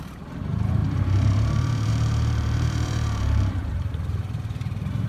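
Boat's outboard motor running with a steady low hum that grows louder about a second in, with a thin high whine over it for a couple of seconds.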